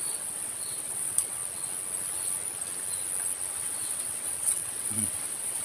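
Insects trilling steadily at a high pitch: one unbroken tone with a fainter pulsing tone just beneath it.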